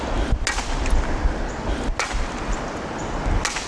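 Tennis racket swung into the net three times, about one and a half seconds apart, each a sharp smack as the racket strikes it.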